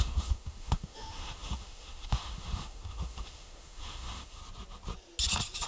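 Handling noise from the recording camera being moved about: low rubbing rumble with scattered knocks and clicks, one louder knock about half a second in. Near the end comes a quick run of sharp scrapes and rustles as objects are handled.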